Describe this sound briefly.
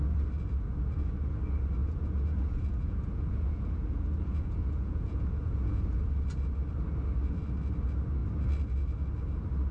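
Steady low rumble of a train running along the track, heard from inside the locomotive cab, with a faint hum and a few light clicks.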